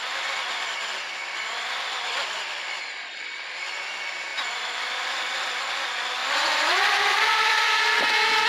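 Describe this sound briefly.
FPV quadcopter's brushless motors and propellers whining in flight, the pitch rising and falling as the throttle changes.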